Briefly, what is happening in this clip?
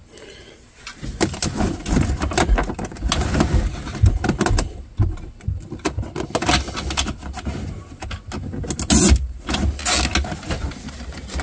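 Irregular handling noise of hand work on a UTV's dash: corrugated plastic heater ducts being pushed onto the heater box and a plastic dash panel being handled.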